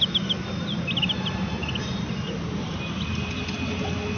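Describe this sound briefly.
Young chicks peeping in short, high chirps now and then while they peck at food, over a steady low hum.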